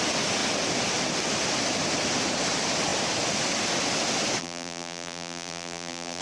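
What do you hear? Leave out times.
Seta River in flood after heavy rain, churning through rapids.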